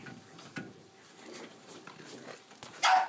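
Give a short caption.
A Boston terrier barking.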